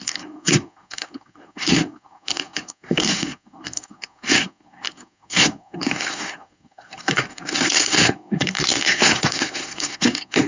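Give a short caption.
Fluffy slime being squeezed, poked and stretched by hand.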